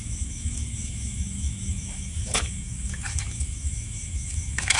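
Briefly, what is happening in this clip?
A few short, sharp clicks of scallop shells knocking together as raw scallops are handled in a plastic bowl, spaced irregularly.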